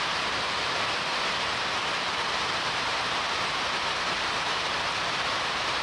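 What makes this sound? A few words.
weir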